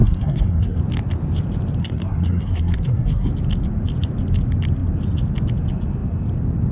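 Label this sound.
rodent gnawing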